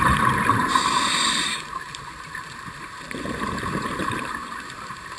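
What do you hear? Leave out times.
Scuba diver breathing through a regulator.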